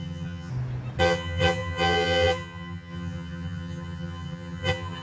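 Car horn honked in three blasts (two short, then one of about half a second) starting a little over a second in, and once more briefly near the end, over a steady low engine hum.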